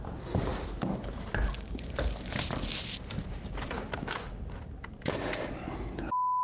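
Irregular knocks and thunks of wooden trim boards being handled and set against a door frame. About six seconds in, a half-second pure bleep tone cuts in over silence.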